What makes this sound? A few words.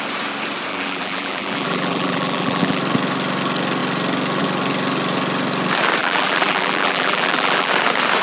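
rain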